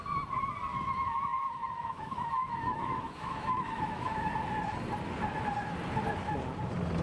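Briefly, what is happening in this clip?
Recovery trucks' engines running as they tow wrecked banger cars past.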